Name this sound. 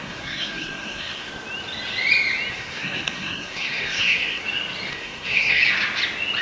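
animal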